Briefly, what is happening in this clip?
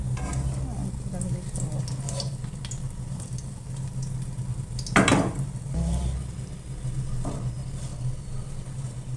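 Pumpkin 'veg egg' balls sizzling as they shallow-fry in a little oil in a kadai.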